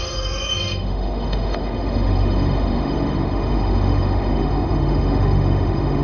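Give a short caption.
The yacht's twin inboard engines idling steadily just after starting, a low rumble with a slow, regular throb.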